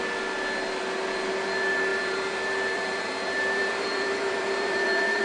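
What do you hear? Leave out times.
2002 Oreck XL2 (XL3800H2) upright vacuum cleaner running steadily, with a steady hum and whine over the rush of air, while it is pushed across carpet. Its loudness swells and dips slightly as it moves.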